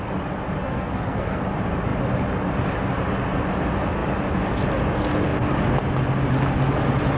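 Sydney W-set electric suburban train approaching slowly, its running noise and low motor hum growing steadily louder. Two sharp clicks come in the last few seconds.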